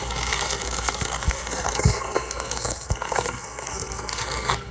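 Stick (shielded metal arc) welding with a 5.0 mm electrode on a Taiwan Power ARC-250 inverter welder: the arc crackles steadily, then cuts off suddenly near the end as the rod is lifted from the work.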